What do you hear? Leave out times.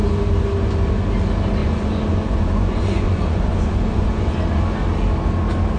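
Steady low rumble of a Scania K230UB city bus's diesel engine and running gear, heard from inside the passenger cabin.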